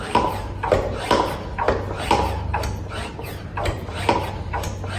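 Hand pump on a Motive Power Bleeder tank being stroked, giving a sharp click with a short ring about twice a second, as it keeps oil pressurized at about 20 psi to prime an engine's oil system.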